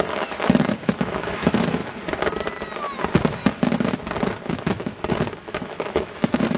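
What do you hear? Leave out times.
Aerial fireworks display at full pace: rapid, overlapping bangs of bursting shells with crackle.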